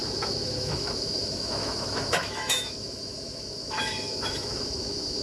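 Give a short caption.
Truck-mounted borewell drilling rig running steadily: a heavy, continuous drone from its engine and air compressor.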